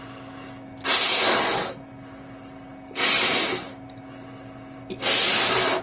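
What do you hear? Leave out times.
Latex balloon being blown up by mouth.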